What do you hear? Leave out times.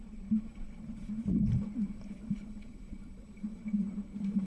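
Muffled underwater sound in a swimming pool.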